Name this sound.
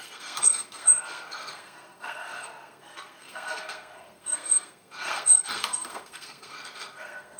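breathing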